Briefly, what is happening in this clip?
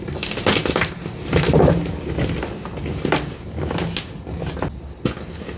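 Hands crushing dry, dusty gym chalk blocks, with irregular crunches and crumbles.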